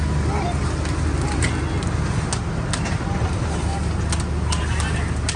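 Steady low rumble of a fire engine running at the fire scene, with scattered sharp pops and crackles from the burning building.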